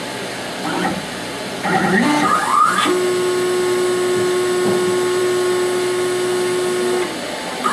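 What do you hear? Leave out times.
XYZprinting da Vinci 3D printer's stepper motors driving the print head and bed through their moves before a print. The motors give whines that sweep up and down in pitch, with stretches of steady tone in between.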